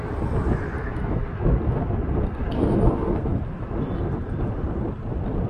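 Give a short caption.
Road and engine noise of a moving car, picked up by a dash cam.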